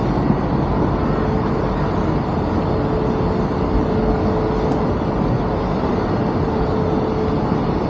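Steady low rumble of city background noise, with a steady mid-pitched hum that fades out near the end.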